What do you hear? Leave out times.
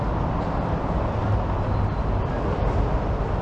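Steady rumble of road traffic.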